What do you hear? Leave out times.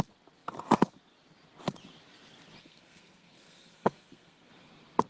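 Handling noise from a hand-held camera being carried and repositioned.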